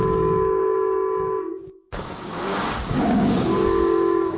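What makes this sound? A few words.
train horn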